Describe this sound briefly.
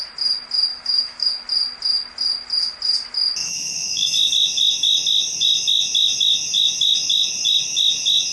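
Crickets chirping.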